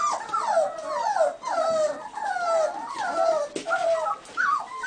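American Cocker Spaniel puppies whining and whimpering without a break: overlapping high cries that each slide down in pitch, several a second.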